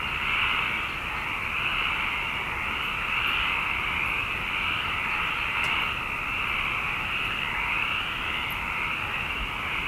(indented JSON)
{
  "title": "Lingueglietta Imperia, Italien - Nightfrogs",
  "date": "2013-06-03 23:23:00",
  "description": "At night in the small village Lingueglietta. You hear lots of frogs and no cars",
  "latitude": "43.87",
  "longitude": "7.93",
  "altitude": "308",
  "timezone": "Europe/Rome"
}